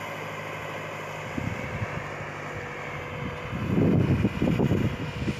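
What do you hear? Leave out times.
Backhoe loader's diesel engine running steadily.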